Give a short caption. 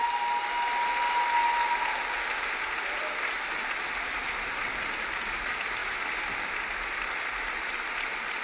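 Large audience applauding in a concert hall.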